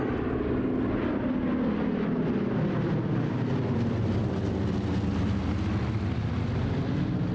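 Radial engines of a low formation flypast, two Harvards' nine-cylinder radials and a DC-3 Dakota's twin radials, droning together, the note sinking in pitch as the aircraft pass overhead. This is the classic sound of old radial engines.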